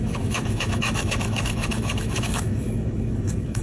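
The edge of a bottle opener scraping the scratch-off coating from a lottery ticket. It makes a quick run of short, faint scrapes, then a few single scrapes near the end.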